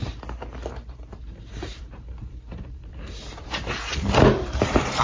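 A picture book being handled, with faint paper rustling and small ticks, and one sharp knock a little over four seconds in.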